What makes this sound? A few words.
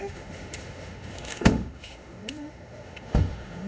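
metal conduit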